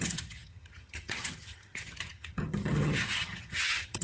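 Phone handling noise as the camera is picked up and moved: scattered knocks and taps with rustling, loudest just before four seconds in.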